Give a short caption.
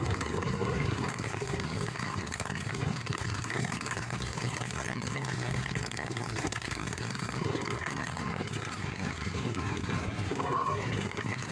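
Motorcycle engine running steadily while riding over a rough dirt and rocky trail, with a few sharp knocks.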